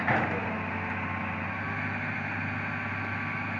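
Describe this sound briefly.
Hitachi Zaxis 210LC long-arm excavator's diesel engine running steadily as the arm and bucket work.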